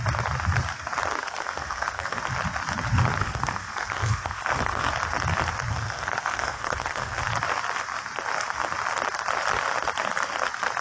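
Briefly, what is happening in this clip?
A dense, continuous crackling chorus of frogs.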